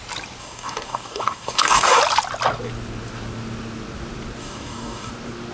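A walleye splashing in the lake as it is released over the side of a boat, a short burst of water noise about one and a half seconds in. After it a steady low motor hum begins and carries on.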